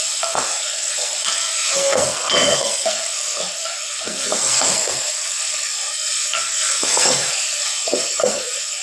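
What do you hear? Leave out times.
Minced beef with onion, tomato and spices sizzling in hot oil in a metal pot while a wooden spatula stirs it, with irregular scrapes and knocks against the pot.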